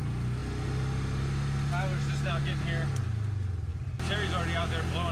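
Engine of a Polaris Ranger utility vehicle running close by, its low note stepping up and down a few times as the throttle changes.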